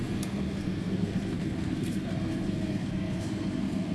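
Boeing 777 cabin noise during the landing rollout: the engines and the wheels on the runway make a steady low rumble, with a faint steady whine over it and a few light rattles.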